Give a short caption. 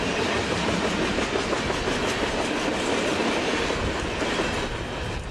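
Train cars rolling past, the wheels clattering over the rail joints in a steady loud rush.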